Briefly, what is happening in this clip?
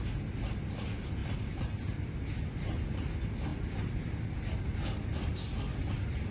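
Freight wagons rolling past close by: a steady loud rumble of steel wheels on rail with rapid clicks over the rail joints.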